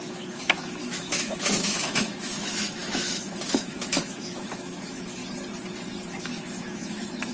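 Steady low background hiss and hum, with a few soft clicks and rustles in the first half from plastic toy figures being handled.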